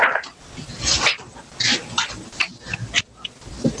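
A dog giving several short barks, spaced about half a second to a second apart.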